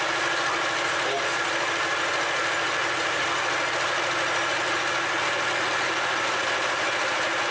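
A machine running steadily: a constant hum and whir with a low drone underneath, unchanging in level.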